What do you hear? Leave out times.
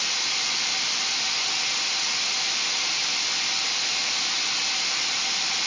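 Sawmill band saw running freely, not cutting, with a steady, loud hiss and a constant hum under it.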